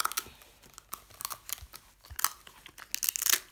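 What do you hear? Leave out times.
A dog chewing and crunching pieces of dry, crisp scorched-rice crust (nurungji). Irregular sharp crunches come in quick runs with short pauses between bites.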